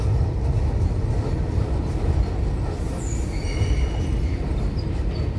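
Freight train wagons rolling past with a steady low rumble. Midway there is a faint, sustained high-pitched squeal from the wheels on the rails.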